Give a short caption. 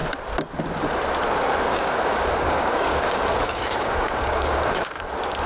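Foil chip bag crinkling and glass hot sauce bottles clicking as they are handled and shaken over the bag, over a steady hiss.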